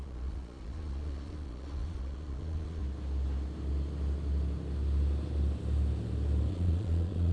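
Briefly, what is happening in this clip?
Low, throbbing diesel engine rumble of a passing vessel.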